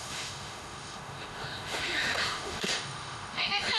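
Two sharp knocks at a softball field, about half a second apart, the second louder. Faint voices start up near the end.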